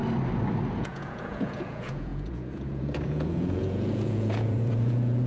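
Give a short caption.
Engine and intake of a 2018 Honda Civic hatchback Sport with a PRL short ram intake, heard from inside the car with the window partly down.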